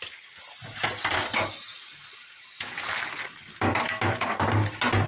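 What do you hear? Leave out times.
A few light clicks and knocks of pots.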